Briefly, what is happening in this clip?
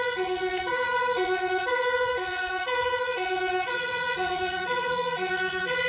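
Two-tone sirens of Dutch emergency vehicles on an urgent (P1) run, switching between a high and a low note in a steady rhythm.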